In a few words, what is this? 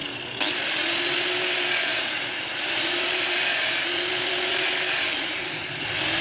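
angle grinder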